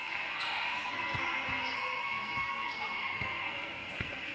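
Basketball bouncing on a court floor, a series of irregularly spaced thumps.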